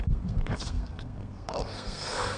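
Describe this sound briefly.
Close-miked eating: a few soft mouth clicks and chewing knocks.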